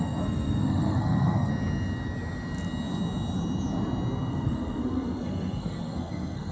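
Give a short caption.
A B-29 Superfortress engine starter spinning up.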